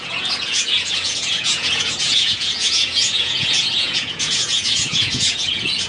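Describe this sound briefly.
A flock of budgerigars chattering and warbling without a break, a dense mix of quick chirps, trills and squawks.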